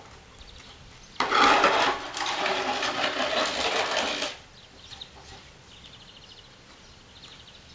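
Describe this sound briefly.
Snow shovel blade scraping across paving stones as snow is pushed off the pavement.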